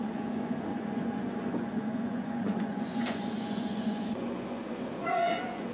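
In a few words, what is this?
diesel train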